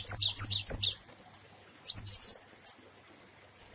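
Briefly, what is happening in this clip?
Caged cinereous tit (gelatik wingko) singing.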